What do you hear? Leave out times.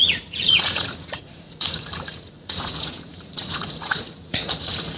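Water splashing and dripping in short irregular splashes as hands work through shallow muddy canal water.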